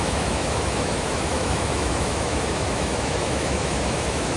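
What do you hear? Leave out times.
Waterfall and white-water rapids rushing steadily.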